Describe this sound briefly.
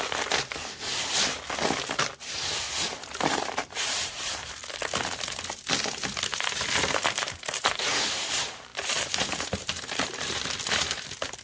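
Dry vacuum dirt, a mix of lint, fine dust and paper confetti, being crushed and crumbled by hand. It makes a dense run of small, irregular crunches with no motor running.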